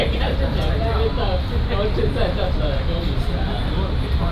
臺南公園, Tainan City - in the Park
Old man chatting, Distant child game area
Tainan City, Taiwan, 18 February, ~17:00